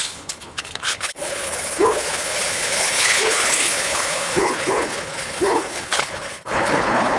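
Small wheels of a caster board rolling on concrete, a steady rolling noise with a few short squeaks. About a second before the end it cuts abruptly to a louder, steady rumble.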